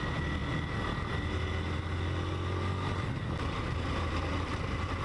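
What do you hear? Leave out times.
Motorcycle engine running while riding, with wind rushing over the microphone.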